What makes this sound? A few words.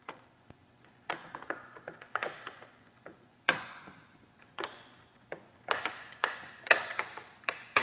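folding mechanism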